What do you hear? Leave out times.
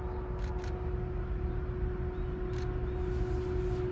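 Freight diesel locomotive's air horn sounding the grade-crossing signal as the train approaches.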